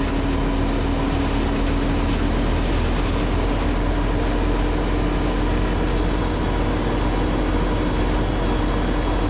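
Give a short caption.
Scania CN280UB city bus driving, heard from inside its cabin.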